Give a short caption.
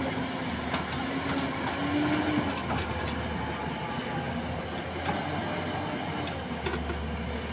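JCB tracked excavator working: its diesel engine runs steadily under load with a hydraulic whine that comes and goes in stretches, while the bucket scrapes over gravel with scattered clicks of stones.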